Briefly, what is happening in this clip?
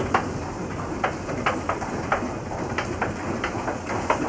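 Metro train running, heard from inside the car with passengers' voices.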